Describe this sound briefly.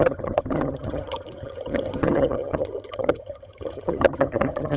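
Underwater sound picked up by a spearfisher's camera: water rushing and rumbling past the housing, with many short knocks and clicks as the diver swims with the speargun. It is louder in stretches.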